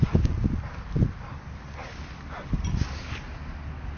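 An American bulldog making short sounds close by, over a run of low, irregular thumps in the first second and a half; quieter afterwards.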